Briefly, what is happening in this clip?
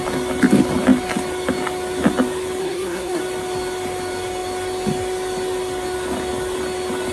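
Electric hand mixer running steadily as it beats egg whites and sugar.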